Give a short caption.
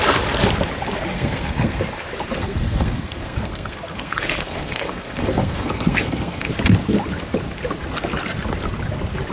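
Electric bow-mounted trolling motor humming.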